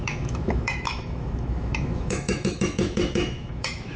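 A plastic measuring cup knocked against the rim of a stainless steel mixing bowl to shake out sour cream: scattered clinks, then a quick run of about eight taps in the second half and one more knock near the end.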